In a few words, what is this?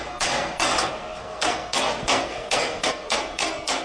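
hammer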